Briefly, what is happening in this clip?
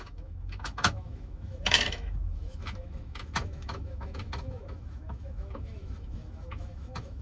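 Screwdriver turning out the T25 Torx screws that hold a car stereo in the dashboard: a run of small, irregular clicks and ticks.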